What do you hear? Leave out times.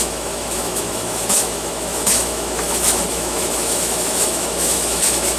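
Packaging being handled during unboxing.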